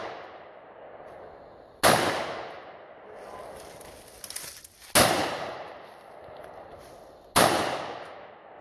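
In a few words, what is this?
rifle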